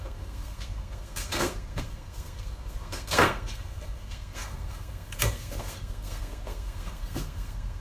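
Large cardboard box being handled and opened: a few short scrapes and rustles of cardboard flaps, the loudest about three and a half seconds in, and a sharp knock about five and a half seconds in, over a steady low hum.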